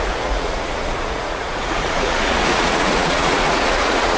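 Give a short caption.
Waves washing on choppy estuary water.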